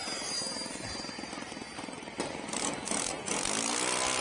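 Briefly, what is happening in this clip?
O.S. FS-120 four-stroke glow engine of a large-scale RC A6M Zero, idling on the ground.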